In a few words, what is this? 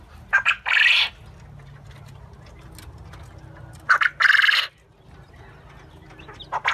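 quail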